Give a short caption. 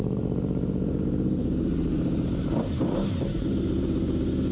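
Yamaha quad's engine running at a steady idle just after starting.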